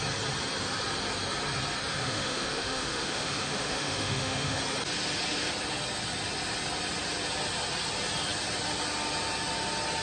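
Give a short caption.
Chencan M1325AG CNC router running steadily.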